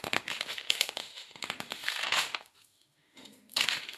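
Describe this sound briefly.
Paper rustling and crinkling as notebook pages are handled and turned, in two spells of crackly rustle with a short quiet gap between.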